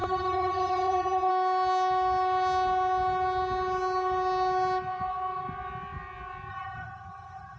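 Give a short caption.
Hesa Fredrik, the Swedish outdoor public-warning siren, sounding one steady, level tone.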